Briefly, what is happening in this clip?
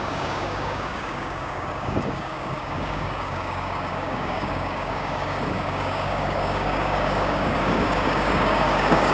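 Narrow-gauge diesel shunting locomotive running.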